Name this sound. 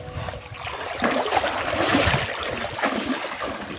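water splashing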